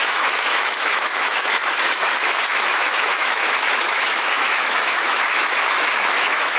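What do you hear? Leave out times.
An audience applauding, many hands clapping at a steady level throughout.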